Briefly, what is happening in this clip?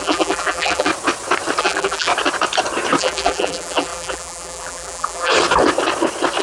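A person chewing and crunching food close to the microphone: a dense run of crisp crunches.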